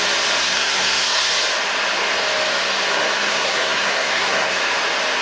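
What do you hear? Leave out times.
Altitude chamber being vented through a vent with no muffler: a steady, extremely loud rush of air.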